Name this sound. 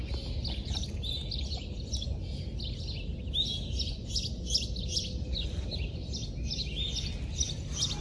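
rooster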